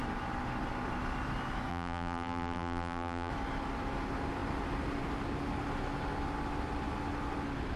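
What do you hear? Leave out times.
Yamaha MT-15's 155 cc single-cylinder engine through its stock exhaust, ridden at speed.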